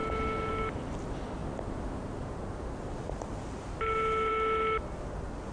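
Telephone ringback tone heard through a payphone receiver: two steady one-pitch tones, each about a second long and four seconds apart, while the call rings unanswered. Faint clicks and a brief crackle on the line near the end.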